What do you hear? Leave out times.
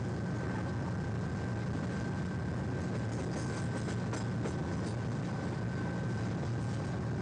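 Hastings diesel-electric multiple unit running, heard from an open window.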